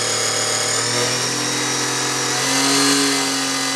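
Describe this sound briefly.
Oil burner's motor-driven fuel pump running steadily with a mechanical hum.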